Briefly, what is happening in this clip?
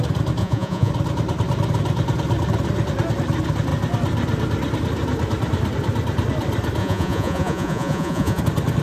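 Vintage tractor engine running with an even, rapid pulsing beat as the tractor drives slowly past.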